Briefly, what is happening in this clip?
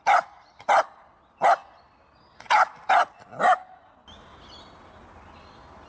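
Sulphur-crested cockatoo calling.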